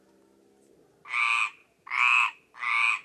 Chemin du Collet, Tourrette-Levens, France - Nocturnal Concerto of Frogs
Nocturnal concerto of common frogs by a swimmingpool in the Nice hinterland.
Set up: Tascam DR100 MK3 / Lom Usi Pro mics in ORTF.
France métropolitaine, France, 27 July, 00:30